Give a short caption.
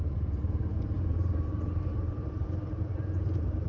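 Golf cart in motion: a steady low rumble, with a faint whine that comes and goes.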